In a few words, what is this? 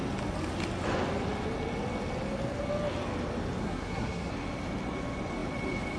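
engine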